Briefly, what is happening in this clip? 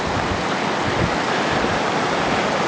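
Steady rush of a mountain river or stream, growing gradually louder, with a few low buffets of wind on the microphone.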